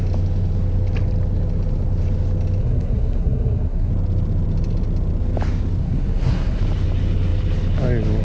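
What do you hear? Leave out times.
Fishing boat's engine running at a steady low drone, with a few light clicks from the angler's handling of the tackle.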